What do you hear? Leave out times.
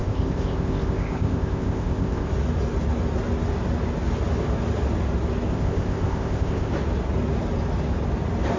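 Steady low machine rumble with a constant hum, from the machinery of a building's garbage room, with a few brief knocks as plastic garbage bags are handled.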